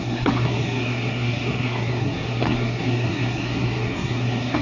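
Lit gas stove burner running with a steady low hum, with three light taps as a flatbread is handled and laid on the burner grate.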